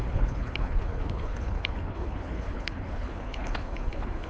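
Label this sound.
truck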